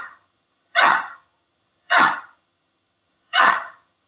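Baboon barking: four short barks about a second apart.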